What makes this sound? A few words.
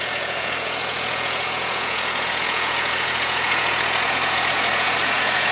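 engine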